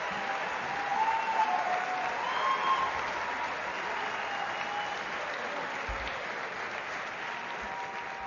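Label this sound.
audience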